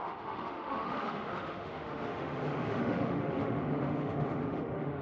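Blue Angels F/A-18 Super Hornet jets in flight: a loud, steady jet engine roar.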